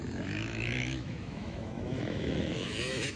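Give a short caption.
Dirt bike engines revving and running.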